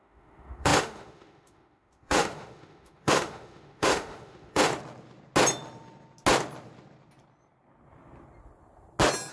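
Sig P365 pistol in .380 ACP firing nine single shots, about a second apart at first, then a pause of nearly three seconds before the last two.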